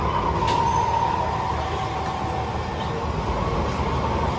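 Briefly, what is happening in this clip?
Kawasaki C151 metro train running between stations, heard from inside the car.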